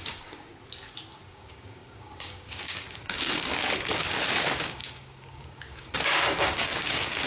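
Clear plastic bag crinkling as it is pulled off a robot vacuum, in several bursts, loudest near the end.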